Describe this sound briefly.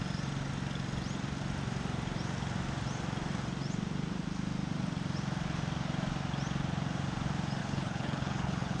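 A steady low motor drone under a wash of outdoor noise.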